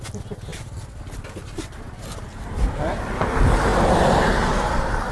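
A passing road vehicle: its noise swells about three seconds in, is loudest for a second or two, then fades near the end.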